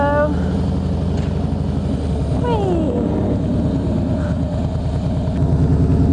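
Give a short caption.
Harley-Davidson V-twin motorcycle engine being started: a few clicks.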